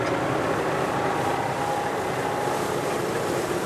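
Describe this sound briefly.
Farm tractors working in a field: a steady, dense engine and machinery noise with faint steady tones running through it.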